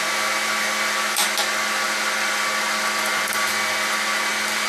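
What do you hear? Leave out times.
Steady electrical hum and hiss, with about a dozen light, irregular clicks and ticks from hand saddle-stitching a leather strap with two needles and thread.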